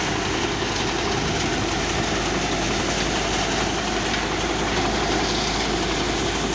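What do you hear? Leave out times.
Soybean thresher running steadily as dried soybean plants are fed into it: a continuous, even mechanical din of the threshing drum and blower.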